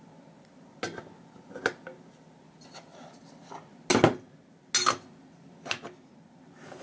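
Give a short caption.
Tinplate can and its metal lid being handled: about five sharp metallic clinks and knocks.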